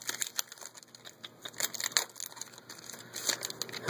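Foil trading-card pack wrapper being torn open and crinkled by hand, with irregular crackles. A brief voice sound comes near the end.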